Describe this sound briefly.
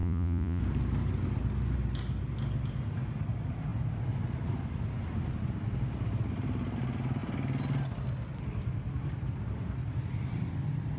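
Street traffic: a steady low engine hum from motor vehicles.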